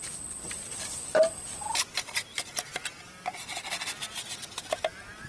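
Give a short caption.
A knife tapping and splitting a green bamboo tube, heard as scattered sharp taps, clicks and cracks. Two loud, steady rasping buzzes are the loudest sounds.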